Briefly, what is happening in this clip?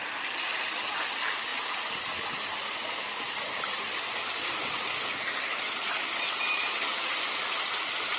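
Small waterfall splashing steadily from a rock pile into a pond.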